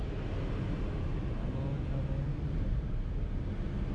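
A car cruising at highway speed, heard from inside the cabin: steady engine and tyre-on-road noise with a constant low hum.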